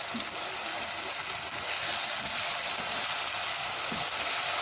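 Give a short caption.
Onion-tomato masala with spices sizzling steadily in hot oil in a non-stick wok, with a spatula stirring through it.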